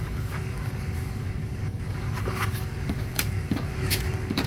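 Cardstock being handled: a few faint, sharp taps and paper clicks, mostly in the second half, over a faint steady hum.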